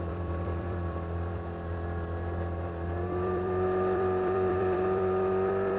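Outboard motor driving a long wooden river boat upstream against the current through a riffle, running steadily under load. Its pitch rises slightly about two and a half seconds in and it gets a little louder a second later.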